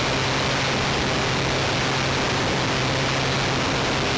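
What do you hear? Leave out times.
RC model Cessna Skywagon in flight, heard from a camera mounted on the plane itself: a loud, steady rush of wind and propeller with a steady motor hum underneath.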